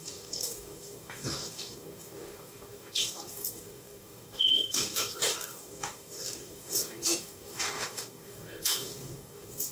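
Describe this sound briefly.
Chewing and biting on spicy chicken wings, heard close up as a string of short wet mouth clicks and crunches.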